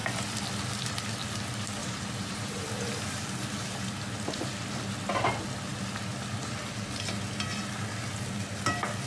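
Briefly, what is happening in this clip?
Chicken pieces frying in a pot of sautéed onion, garlic and tomato with a steady sizzle.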